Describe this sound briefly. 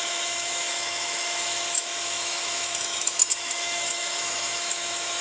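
Electric hand mixer running at a steady speed, its twin beaters whipping egg whites into meringue in a glass bowl. The motor makes a constant whine, with a few sharp clicks scattered through it.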